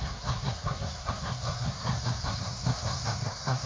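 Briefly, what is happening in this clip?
Pennsylvania Railroad B4a-class 0-6-0 steam switcher No. 643 working past with a short train, its exhaust chuffing in a quick steady rhythm over hissing steam.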